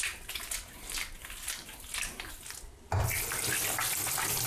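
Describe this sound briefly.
Tap water running into a sink while hands are washed after handling raw chicken.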